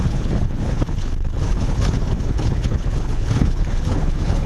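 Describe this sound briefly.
Porsche Cayman GTS's 3.4-litre flat-six running at speed, heard from inside the cabin. Its note is buried in a steady, loud rumble of road and wind noise.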